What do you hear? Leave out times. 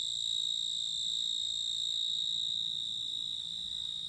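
An insect calling at night: one loud, unbroken high-pitched trill that holds a steady pitch.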